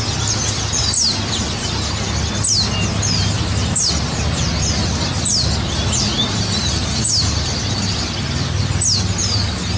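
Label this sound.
white-eye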